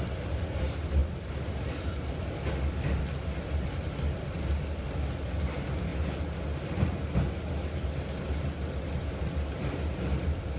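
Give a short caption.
New York City subway train running at speed, heard from inside the car: a steady low rumble of wheels on the rails, with a few faint clicks.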